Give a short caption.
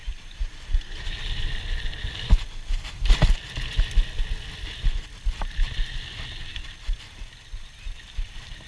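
Scott Scale 960 hardtail mountain bike ridden over dirt rollers and jumps: a rough rumble of tyres on dirt and the bike rattling, with scattered sharp knocks.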